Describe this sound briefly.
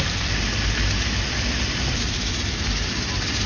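Steady sizzling hiss of julienned carrots cooking in oil in a kazan, the carrot stage of plov.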